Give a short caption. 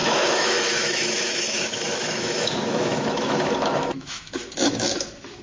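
A bench drill press boring pin holes through a cleaver's steel tang.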